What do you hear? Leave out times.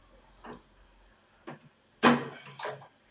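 A few scattered clicks and knocks from hands pulling wiring connectors and cables loose on an old CRT television's main board.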